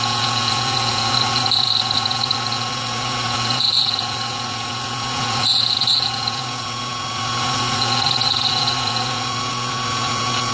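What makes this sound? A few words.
lathe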